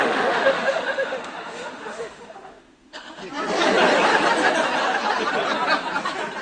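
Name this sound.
audience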